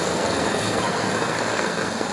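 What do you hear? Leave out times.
Helicopter rotor and turbine engine running loud and steady as it descends onto a helipad and sits on its skids with the rotor still turning.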